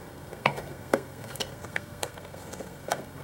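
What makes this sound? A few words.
packaging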